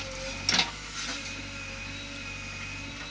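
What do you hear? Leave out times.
JCB 3DX backhoe loader's diesel engine running steadily under load while the backhoe digs and swings soil, with a faint high whine over the drone.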